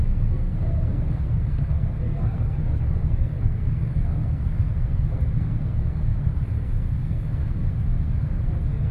Zhongshan S. Rd., Taipei City - Intersection
Sitting opposite roadside diner, Far from protest activities, The crowd, Traffic Noise, Sony PCM D50 + Soundman OKM II
Taipei City, Zhongzheng District, 景福門